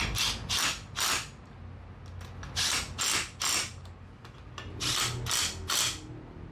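Cordless impact driver with a socket running in short bursts on the bolts of a motorcycle rear sprocket: three groups of three quick bursts, the groups about two seconds apart.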